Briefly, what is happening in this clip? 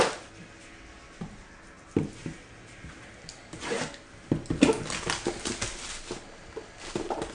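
Cardboard trading-card boxes being handled: scattered light taps and knocks as boxes are picked up and set down on a table.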